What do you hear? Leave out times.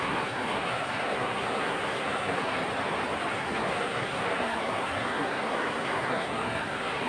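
Heavy rain falling steadily on corrugated tin roofs, with water pouring off the eaves.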